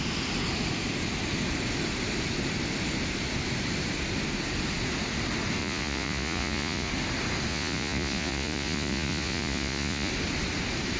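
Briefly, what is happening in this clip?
Steady rushing of a flowing river, an even wash of water noise.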